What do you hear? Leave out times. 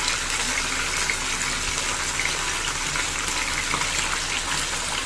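Small parshe fish shallow-frying in hot mustard oil in a pan: a steady sizzle with scattered small crackles and pops.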